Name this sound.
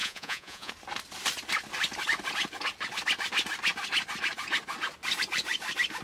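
zipper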